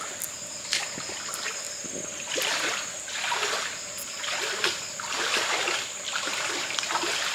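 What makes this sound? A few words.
water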